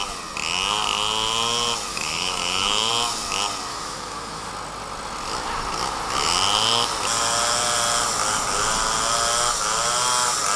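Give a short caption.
Cat 312 excavator's diesel engine running steadily.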